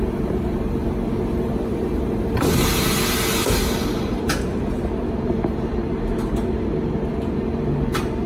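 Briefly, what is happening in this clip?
Semi-automatic high-frequency blister welding machine cycling.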